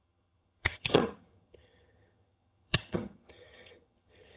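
Hands working a small wiring connector, crimped terminals and a rubber boot: two sharp clicks about two seconds apart, each followed by brief rustling, with faint handling noise after the second.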